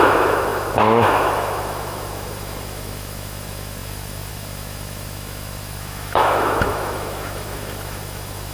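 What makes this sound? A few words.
shotgun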